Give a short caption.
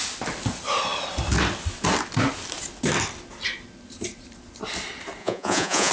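Packing paper and plastic rustling and crinkling as items are lifted out of a cardboard moving box, with scattered knocks and thunks of objects being handled.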